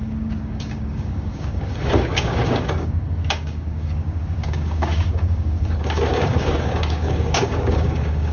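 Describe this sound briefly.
Steel Craftsman rolling tool cabinet being lifted out of a vehicle's cargo area and set down on its casters, with scattered metal clanks, knocks and rattles of the cabinet and its contents.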